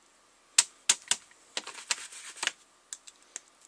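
Clear acrylic stamping block and clear photopolymer stamp being handled: a string of sharp clicks and taps, bunched in the middle, as the block is lifted off the cardstock and the stamp is peeled off the acrylic.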